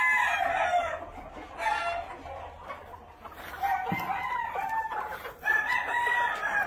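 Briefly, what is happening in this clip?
Blue Old English Game roosters crowing again and again, a dozen or so crows one after another, some overlapping, with hens clucking between them.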